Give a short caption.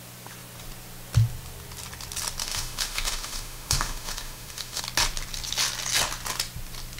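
Trading card packs being torn open by hand: plastic wrappers crinkling and tearing in a run of crackly bursts.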